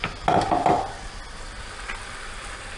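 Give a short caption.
Chicken and ground masala paste sizzling softly in a steel pot.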